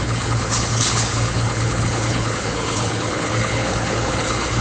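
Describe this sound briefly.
Excavator's engine idling steadily with a low even hum, and a few light clicks on top.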